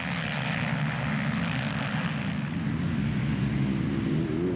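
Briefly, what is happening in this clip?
Engines of many racing quads (ATVs) at high revs together, their pitch rising and falling over and over as they accelerate and shift gears.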